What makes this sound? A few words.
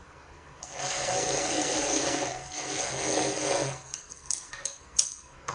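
sewing machine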